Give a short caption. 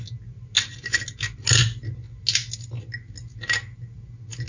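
Crisp dried orange slices dropped and pressed into a glass jar: scattered light clicks and taps against the glass.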